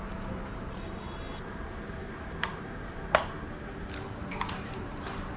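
Metal kitchen tongs clicking and tapping against plastic meal-prep containers as food is dropped into them: several light clicks, the sharpest about three seconds in, with soft squishes of food.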